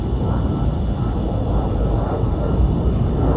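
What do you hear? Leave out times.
Insects chirping steadily in a high, pulsing trill, with a lower trill that comes and goes.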